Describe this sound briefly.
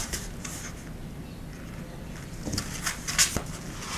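Paper handling in gloved hands: the stiff covers and photobook pages of a K-pop album rustling and flipping as it is opened and leafed through, with a few light, sharp taps and clicks between the rustles.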